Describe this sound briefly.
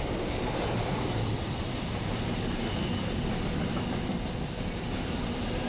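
Freightliner Class 70 diesel locomotives approaching and passing at the head of a container train.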